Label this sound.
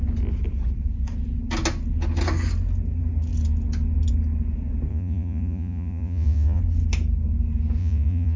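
bracelets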